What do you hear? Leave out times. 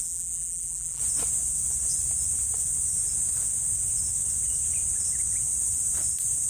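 Steady, high-pitched drone of forest insects, unbroken throughout, with a few faint, sharp clicks scattered through it.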